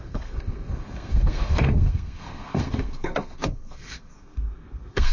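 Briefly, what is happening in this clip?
A string of clicks, knocks and thumps from a BMW iX's rear cabin fittings being handled: the rear seat, the rear roof lights and a clothing hook.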